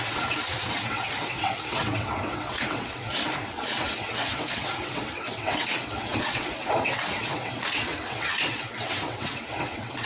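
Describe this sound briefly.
Kitchen knife slicing a red onion on a wooden cutting board: irregular sharp taps of the blade on the board and the crunch of the onion, over a steady hiss.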